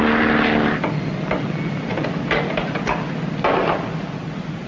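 Propeller aircraft engine droning at a steady pitch, cut off abruptly about a second in. A quieter stretch with a handful of sharp knocks and clunks follows, the loudest a little past the middle.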